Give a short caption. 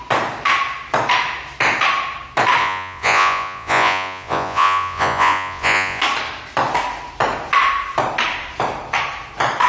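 A long table tennis rally.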